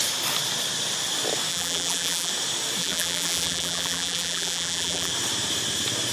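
Steady high-pitched insect drone, like cicadas or crickets, with a few faint clicks.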